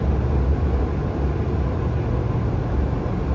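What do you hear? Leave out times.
Interior running noise of an Alstom Citadis tram in motion: a steady low rumble from the wheels and running gear.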